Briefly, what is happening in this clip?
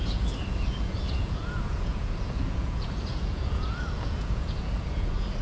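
Birds chirping and calling.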